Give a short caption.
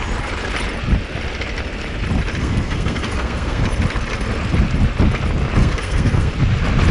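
Riding noise from a mountain bike going fast down a dirt trail: knobby tyres rolling over dirt, with short rattles and clicks from the bike, and wind buffeting the microphone.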